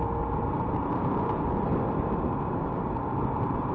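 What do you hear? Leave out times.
Mondial MH Drift motorcycle running steadily under way, its engine note drifting slightly up and down with speed over a steady rush of road and wind noise.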